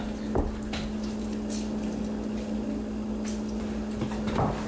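Steady background hum with a constant low tone, broken by two soft knocks, one about half a second in and one near the end.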